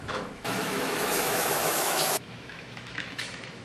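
Shower running from an overhead rain shower head: a steady hiss of spraying water lasting a little under two seconds, starting and stopping abruptly.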